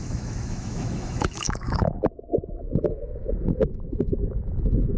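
Water splashing as a largemouth bass is released, then, about two seconds in, the sound turns abruptly muffled, heard through an underwater camera: low gurgling with scattered small knocks.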